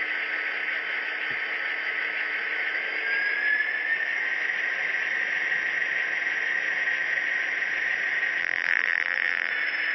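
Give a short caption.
Model train running along the track, heard from a camera riding on it.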